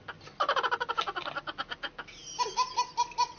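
Laughter: a quick run of pulsing laughs starts about half a second in and fades, then a second, steadier run of short evenly spaced laughs begins just past the middle.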